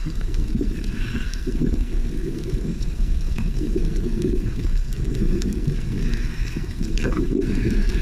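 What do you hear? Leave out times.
Muffled underwater sound picked up by a camera held under the sea surface: a low rumbling gurgle of moving water, broken by a few sharp clicks and knocks.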